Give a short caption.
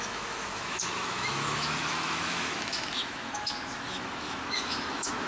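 Steady wash of distant road traffic.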